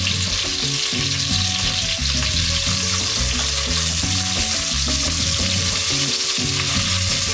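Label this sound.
frying bacon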